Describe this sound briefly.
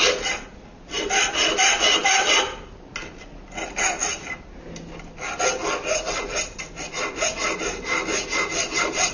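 Needle file rasping back and forth on a silver ring's stone setting, in short runs of quick strokes.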